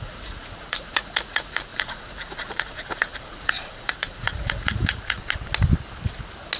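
Kitchen knife chopping tomatoes on a wooden cutting board: quick runs of sharp knocks, about five a second, with a short pause near the middle.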